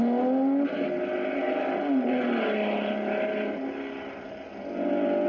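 Racing car engines on an old film soundtrack, revving as the cars pass. The note climbs until a sudden break about half a second in, like a gear change, dips and steadies, fades a few seconds later and swells again near the end.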